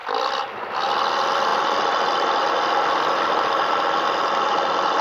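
The ferry's engine coming up to a loud, steady run under power: a short burst, then a sustained even drone for about four seconds, dropping away sharply near the end.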